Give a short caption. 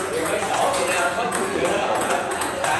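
Table tennis ball in a steady forehand rally: a run of sharp clicks as the celluloid-type ball is struck by the paddles and bounces on the table.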